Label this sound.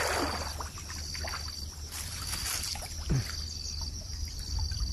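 water splashing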